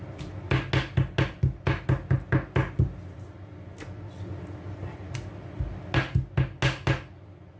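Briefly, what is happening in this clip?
Back of a chef's knife pounding a raw pork chop on a wooden cutting board to tenderize it.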